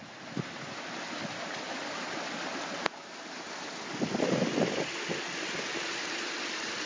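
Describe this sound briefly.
Floodwater swishing and sloshing around a vehicle wading slowly through a flooded street, with wind buffeting the microphone.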